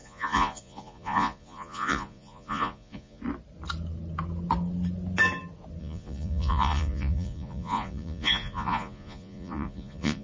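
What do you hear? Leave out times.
Close-miked crunching bites and chewing of soft wet chalk, the crunches coming irregularly.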